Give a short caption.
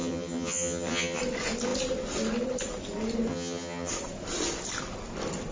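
Close-up eating sounds from two people eating with their hands: soft chewing and mouth clicks, with fingers mixing fried rice on plates.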